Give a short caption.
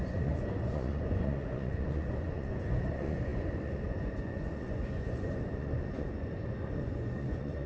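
Taipei Metro C301 train running, heard from inside the passenger car: a steady rumble of steel wheels on rails that eases off gradually.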